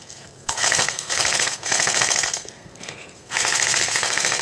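Battery-powered airsoft AK-74 replica firing full-auto in rapid, evenly spaced shots, in a few short bursts and then a longer burst of about two seconds near the end.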